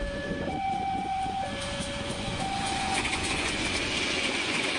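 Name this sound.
crossing alarm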